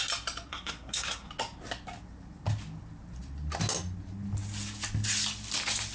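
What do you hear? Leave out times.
Hands handling trading cards and clear plastic card cases: scattered clicks and rustling.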